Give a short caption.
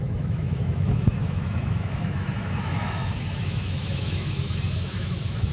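Steady low outdoor rumble.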